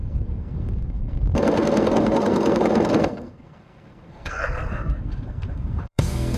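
Small electric diaphragm pump running with a loud, rapid, even clatter for under two seconds, then stopping abruptly.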